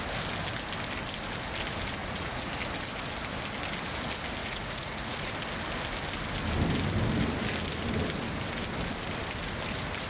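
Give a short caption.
Steady rain falling.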